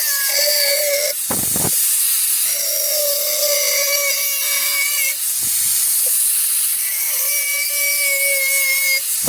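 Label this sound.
angle grinder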